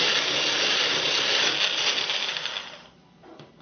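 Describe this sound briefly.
Electric immersion blender with a whisk attachment running in a glass jar, whipping cultured cream that is nearing soft peaks.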